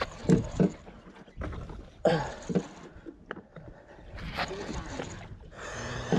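Angler jigging a metal jig with a jigging rod and baitcasting reel. The rod strokes and reel cranks make a rhythm of paired knocks and rustles about every two seconds, with a rush of hiss near the end.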